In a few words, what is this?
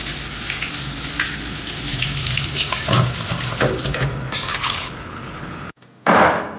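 cleaver chopping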